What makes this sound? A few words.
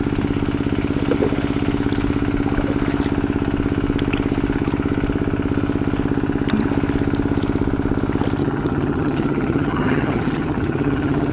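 water pump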